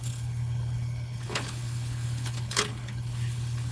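3.5-inch floppy drive in a Gateway E4200 desktop making several short mechanical seek noises at startup, the loudest nearly three seconds in, over the computer's steady low hum. This is the startup issue that the owner takes for a sign the drive is dying.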